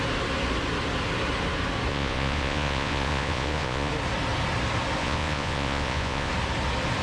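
Belt-driven centrifugal blower of a Carrier package air-conditioning unit running on test with its freshly fitted shaft and bearings: a steady rush of air over a low, even hum.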